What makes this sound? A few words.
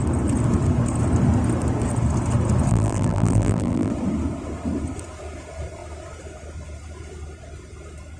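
car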